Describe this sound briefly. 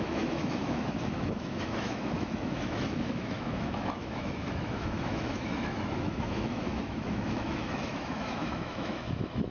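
Empty freight well cars rolling past at close range: a steady rumble of steel wheels on rail with occasional clacks over the rail joints.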